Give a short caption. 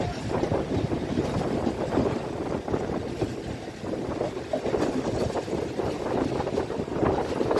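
Passenger train carriage running on jointed track, heard through an open doorway: a steady rolling rumble with irregular clickety-clack from the wheels over rail joints and points.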